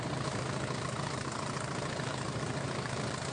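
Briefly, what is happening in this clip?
BR Class 20 diesel locomotive's English Electric eight-cylinder turbocharged engine working hard under power, a steady deep throb with a thin high whine above it, heard close alongside the moving locomotive along with its wheel and rail noise.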